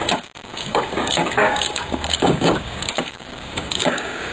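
Steel socket extensions and a ratchet clinking and knocking against each other as they are fitted together and worked into a spark plug hole: a handful of irregular metallic clicks, a few with a short ring.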